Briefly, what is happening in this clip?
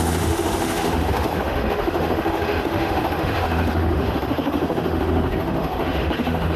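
Helicopter running: a loud, steady wash of rotor and engine noise with a constant low drone.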